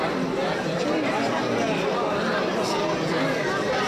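Crowd chatter: many people talking at once, a steady babble of overlapping voices.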